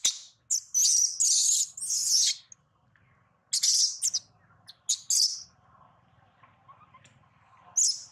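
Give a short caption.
Newborn long-tailed macaque screaming in a series of short, high-pitched squeals, several in quick clusters with brief pauses between them, as its mother handles it roughly.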